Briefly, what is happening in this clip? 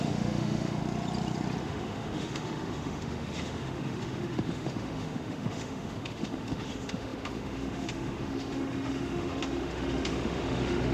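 Street traffic heard while riding along a town road.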